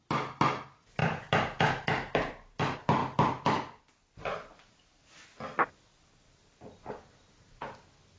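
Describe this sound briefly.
A screwdriver tapping around the edge of a set plaster mould.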